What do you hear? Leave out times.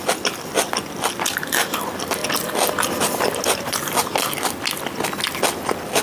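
Close-miked eating sounds of a person eating rice and fried prawns by hand: chewing and crunching with many short, sharp mouth clicks.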